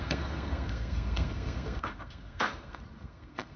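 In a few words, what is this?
footsteps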